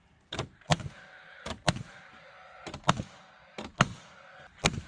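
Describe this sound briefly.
Hammer driving nails into wooden framing.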